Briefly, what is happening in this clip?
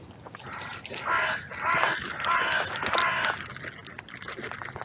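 Crows cawing.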